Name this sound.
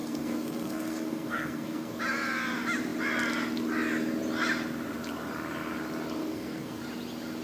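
crow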